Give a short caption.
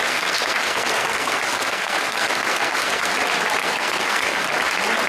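Audience applauding steadily: many hands clapping at once, with no break.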